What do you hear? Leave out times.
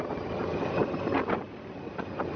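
Test Track ride vehicle at speed: wind rushing over the microphone with the car's running noise and scattered rattles.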